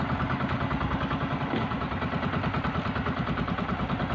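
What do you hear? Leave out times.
Small outrigger boat's engine running steadily, a fast, even putter.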